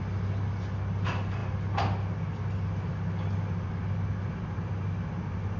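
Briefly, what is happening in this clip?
Spray booth ventilation running with a steady low hum.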